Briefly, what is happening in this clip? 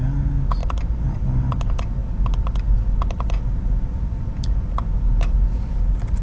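Computer keyboard keys being typed and mouse buttons clicking, in irregular clusters of sharp clicks, over a steady low hum.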